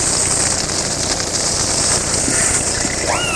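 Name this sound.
killer whale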